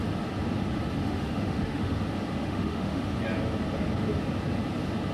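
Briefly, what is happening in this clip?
Interior running noise of a London Overground Class 378 Electrostar electric train: a steady rumble of wheels on rail and traction equipment that slowly gets quieter as the train draws into a station.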